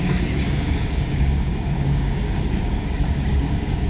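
Freight train's goods wagons rolling past at close range: a loud, steady rumble of steel wheels on the rails.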